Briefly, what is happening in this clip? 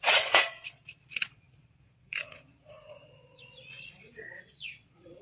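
Small knife shaving the rind off a whole watermelon: a few short scraping cuts.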